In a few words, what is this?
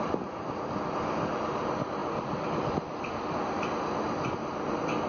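train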